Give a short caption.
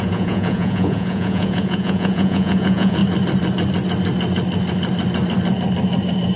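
Metal lathe running, its cutting tool turning down a steel excavator bucket pin.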